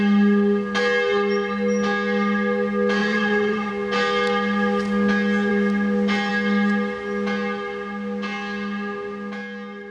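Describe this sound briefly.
Church bells ringing.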